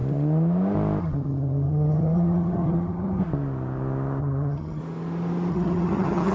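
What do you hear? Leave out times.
Volkswagen Mk7.5 GTI's turbocharged 2.0-litre four-cylinder through a COBB titanium cat-back exhaust.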